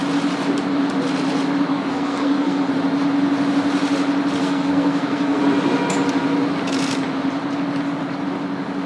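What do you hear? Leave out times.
A bus engine running steadily with a low, even hum, with a few light clicks of movement over it.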